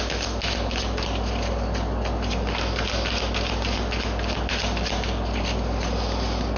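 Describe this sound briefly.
A deck of tarot cards being shuffled by hand: a continuous run of light, irregular card clicks and flutters.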